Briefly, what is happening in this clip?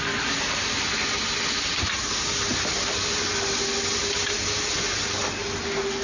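Automatic band saw roll-cutting machine for tissue logs running: a steady hiss and hum with a held mid-pitched tone. A few sharp clicks and knocks from the mechanism.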